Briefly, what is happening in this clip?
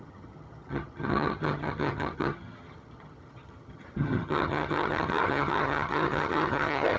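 Handsaw cutting through a wooden board in back-and-forth strokes.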